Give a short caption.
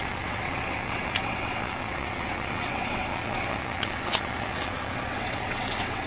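A jitney's engine running at a steady pitch, with no revving, and a few sharp clicks scattered through it.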